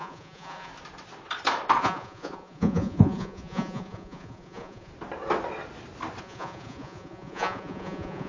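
Scattered knocks, clunks and scrapes of hand work: tools being handled and a person stepping up an aluminium stepladder, with sharper knocks about one and a half seconds in and again near the end.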